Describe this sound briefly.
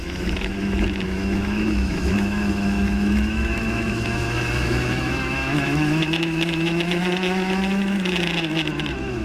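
Rotax Max 125cc two-stroke kart engine at racing speed, revving up along the straights and dropping off sharply for each corner, several times over, with wind rumble on the onboard microphone.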